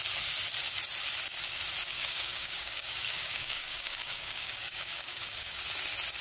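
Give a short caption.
Cashews, onion and tomato pieces frying in oil in a metal kadhai, with a steady sizzle as a spatula stirs them.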